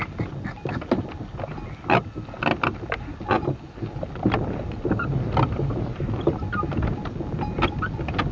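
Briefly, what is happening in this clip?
Irregular creaking and knocking of a camel's wooden saddle and tack as the camel walks, over a low rumble of wind on the microphone.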